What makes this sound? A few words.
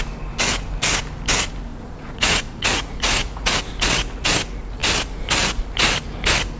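spray paint can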